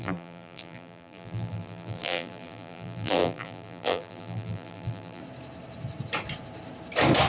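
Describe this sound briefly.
Colored pencil scratching on paper in light shading strokes as color is layered to darken a swatch, with a few louder, sharp strokes.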